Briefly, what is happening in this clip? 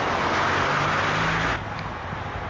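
A four-wheel-drive utility vehicle drives through deep floodwater, its front and wheels throwing up a rushing spray of water that grows steadily louder as it comes closer.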